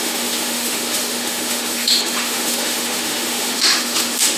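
A metal spoon clicking against a stainless steel mixing bowl while scooping thick fritter batter, three short clicks about two seconds in, near four seconds and just after, over a steady low hum.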